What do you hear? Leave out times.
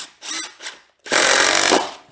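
Cordless drill driving short wood screws into pressure-treated timber. There are a few short trigger bursts.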